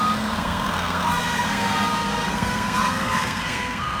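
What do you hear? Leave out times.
Skid steer loader working a dozer blade.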